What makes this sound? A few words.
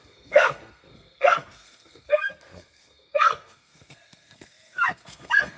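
dog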